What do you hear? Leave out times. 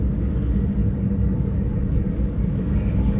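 Steady low rumble of a vehicle driving through traffic.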